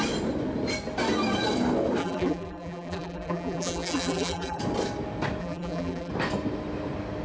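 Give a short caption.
Train wheels rolling slowly over jointed track and points, heard at an open window of a 4-CEP slam-door unit: a steady rumble and clatter, with several short bursts of screeching and brief squealing tones as the wheels take curves and pointwork.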